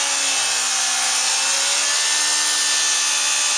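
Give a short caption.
Yamaha Fazer 600's inline-four engine held at high revs through a burnout, the rear tyre spinning on paving.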